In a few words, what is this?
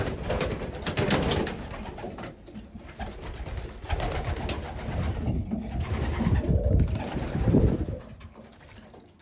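pigeon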